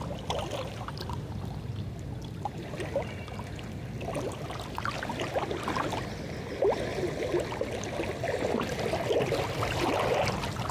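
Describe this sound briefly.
Small lake waves lapping and splashing over stones at the water's edge, in irregular washes.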